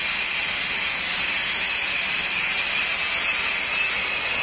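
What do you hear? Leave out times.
Oxy-fuel gas cutting torch hissing steadily and loudly as it cuts through steel plate about three centimetres thick.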